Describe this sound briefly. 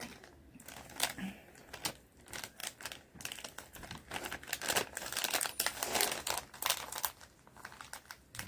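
Plastic MRE beverage bag crinkling in the hands in irregular crackles and clicks while freeze-dried instant coffee is put into it.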